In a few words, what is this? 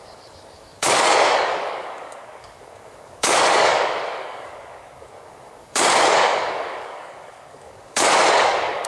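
pistol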